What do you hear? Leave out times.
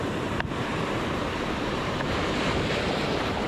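Surf from a rough winter swell washing and breaking, with wind on the microphone.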